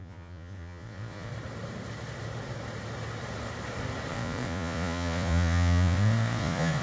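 Jeep Wrangler engine revving hard as it ploughs through deep mud, in two surges, the louder one about five and a half seconds in. A rush of spinning tyres and sloshing mud builds under it.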